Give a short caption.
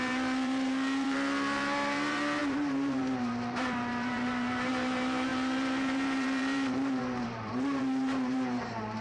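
Honda Civic Type R four-cylinder race engine heard from inside the cabin, held at high revs under full throttle.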